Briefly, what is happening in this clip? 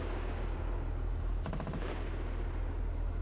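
Armored vehicle diesel engine running as a steady low drone.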